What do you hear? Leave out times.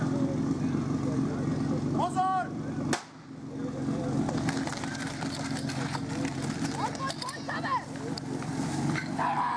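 Portable fire pump engine running steadily.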